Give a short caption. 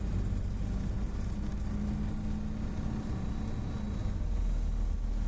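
MAZ-206 city bus heard from inside while riding: a loud, steady deep engine and road rumble.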